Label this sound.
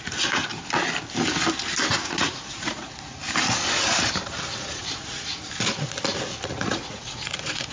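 cat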